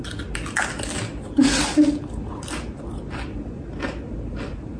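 Crunchy Pringles Wendy's Baconator potato crisp bitten, with the loudest crunch about two seconds in. Chewing crunches follow, about one and a half a second, growing fainter.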